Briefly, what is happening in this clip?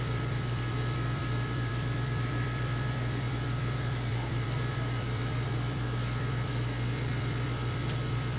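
Steady machine hum of room equipment.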